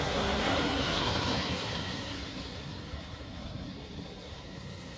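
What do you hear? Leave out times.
Ocean surf breaking on a beach.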